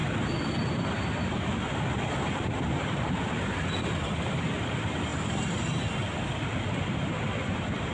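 Steady low rumble of engines and road noise in slow, congested traffic, heard from a motorcycle close beside a minibus.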